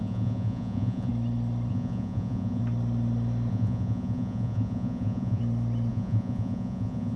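Kubota mini excavator's diesel engine running at a steady pitch, powering the hydraulic drive head that screws a steel screw pile into the ground.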